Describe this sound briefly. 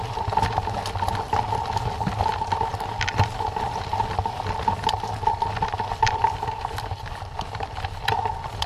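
Mountain bike rolling over a loose gravel track: tyres crunching on stones, with scattered sharp knocks and rattles from the bike, and a low wind rumble on the microphone.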